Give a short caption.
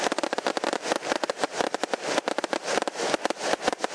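Firework batteries firing a rapid barrage.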